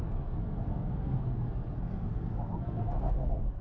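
Steady low rumble of road and engine noise inside a moving Toyota car's cabin.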